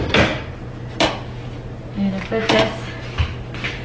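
Kitchen handling sounds: several sharp knocks and clatters spread through, with a short squeak a little past halfway, as oven mitts are fetched from the counter.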